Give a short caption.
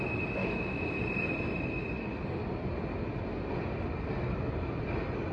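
R160 subway cars rolling past at close range in an underground station, a steady rumbling run of steel wheels on rail.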